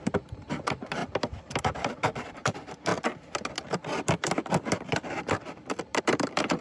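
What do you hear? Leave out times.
Scissors cutting through the thin, soft wall of a 6-litre plastic bottle: an irregular run of small snips and crackles as the plastic is cut and flexed in the hand.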